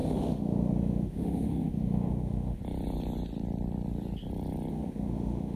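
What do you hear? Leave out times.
Domestic cat purring steadily, a low continuous purr that pulses in a regular rhythm with its breathing.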